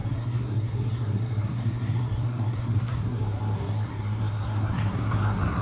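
Electric oven toaster running with a steady low hum.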